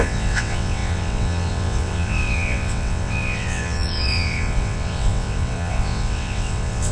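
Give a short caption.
Birds chirping intermittently over a steady low rumble.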